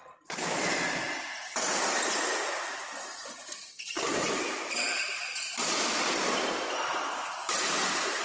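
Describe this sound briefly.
Badminton rally in a sports hall.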